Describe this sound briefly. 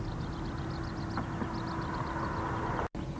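Outdoor ambience: small birds twittering in short repeated high chirps over a steady low hum.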